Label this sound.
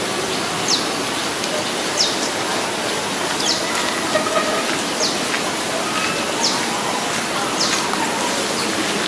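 bird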